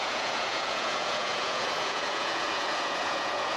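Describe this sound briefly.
A KTX high-speed train passing along the elevated line.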